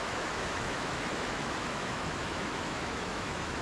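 Sea water washing and churning over shoreline rocks: a steady rushing hiss.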